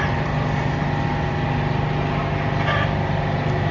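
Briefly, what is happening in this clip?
Chickens clucking, with short rustling and snapping of lemongrass stalks being cut by hand.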